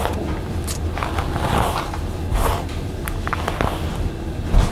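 Rustling and small clicks of things being handled in a small room, with a single thump near the end.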